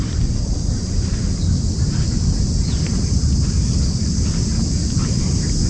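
Steady high-pitched buzzing chorus of insects, with a few faint bird chirps and a low rumble underneath.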